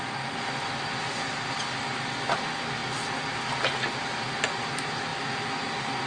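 Steady hiss of kitchen background noise, with a few light clicks and taps in the middle of the stretch from food being handled at the counter.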